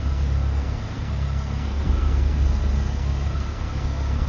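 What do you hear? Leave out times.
A low, steady rumbling drone with a faint, thin high tone held over it, swelling and easing slightly in loudness.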